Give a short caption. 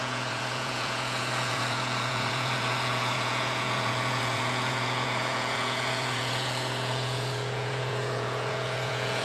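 Tractor diesel engines working hard under a steady heavy load.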